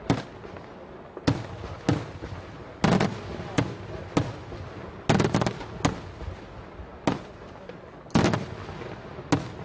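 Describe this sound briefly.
Daytime fireworks display.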